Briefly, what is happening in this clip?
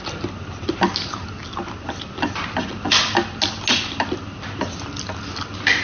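Close-up eating sounds: wet chewing and many short mouth clicks on soft noodles.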